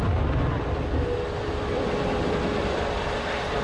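Low rolling boom of an aerial firework shell burst, echoing and fading over about the first second, with a smaller thud about a second in, then steady background noise.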